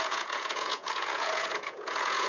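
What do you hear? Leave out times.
Hand-cranked drum carder turning steadily: a whirring rasp of its wire-clothed drums brushing through wool as fibre is trickled onto the large drum.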